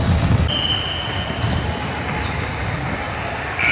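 Basketballs being dribbled on a hardwood gym floor, the bounces strongest in the first second. A loud, steady high-pitched sound cuts in just before the end.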